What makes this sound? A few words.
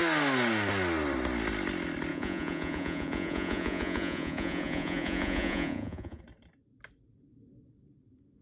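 chainsaw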